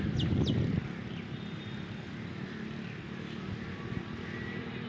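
Steady low engine-like rumble, louder during the first second, with two short high chirps about half a second in.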